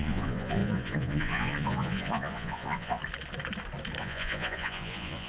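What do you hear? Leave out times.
A scuba diver's breathing through a regulator, heard underwater.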